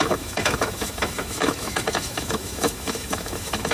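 Scattered sharp clicks and light knocks of hand tools against metal and plastic dashboard parts, at no regular rhythm, while a small bolt holding a wire is taken out.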